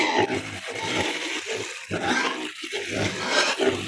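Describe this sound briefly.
Duroc–Large White cross pigs grunting in a pen, with rough, repeated calls broken by short pauses.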